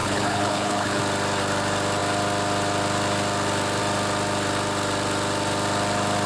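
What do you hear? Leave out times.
Briggs and Stratton 6.75 series EX single-cylinder mower engine running steadily.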